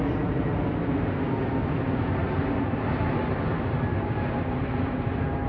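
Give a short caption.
Jet airliner flying low overhead.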